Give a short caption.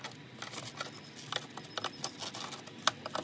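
Irregular plastic clicking and rattling from a car's wiring harness and its plastic push-in mounting clips being pried loose and handled with a pry tool, with a low steady hum underneath.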